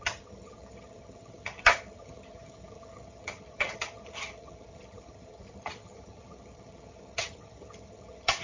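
Potato pieces being turned by hand in oil in a metal roasting tin: scattered light clicks and taps of the potatoes and fingers against the tin, about a dozen at irregular intervals, the sharpest a little over one and a half seconds in.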